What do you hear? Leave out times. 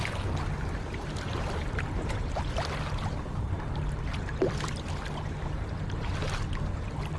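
Lake water slapping and lapping against a moving fishing kayak's hull in irregular splashes, with wind on the microphone and a steady low hum underneath.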